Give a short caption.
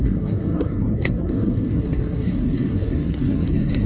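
Steady low rumble of wind buffeting the microphone outdoors on the water.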